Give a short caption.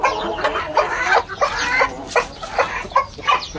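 Hens clucking as they peck at a head of lettuce, mixed with sharp pecking taps on the leaves and ground.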